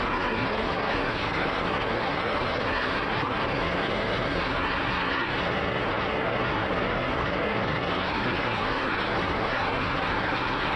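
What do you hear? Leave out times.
Loud, steady rush of wind over an onboard camera on a flying RC warbird. Under it runs a faint whine from the Cobra C-2820/12 brushless motor and propeller, its pitch rising and falling with the throttle.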